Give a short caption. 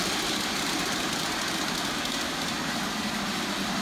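Large-scale model trains running fast on sectional track: a steady rolling rumble of wheels on the rails mixed with motor whine.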